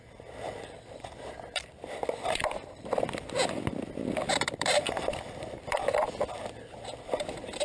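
Fly line being stripped in by hand and handled against the rod: irregular rustling swishes with a handful of sharp clicks and knocks.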